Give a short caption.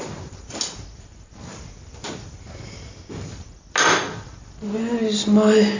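Hard objects knocking and clinking as they are handled.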